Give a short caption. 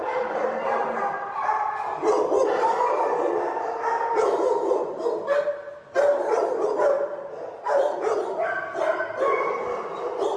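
Many shelter dogs barking and yipping at once in a tiled kennel, a dense, nonstop chorus of overlapping barks.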